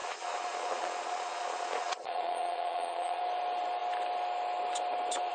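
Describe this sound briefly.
A steady machine-like hum and hiss with one constant mid-pitched tone, unchanging in level.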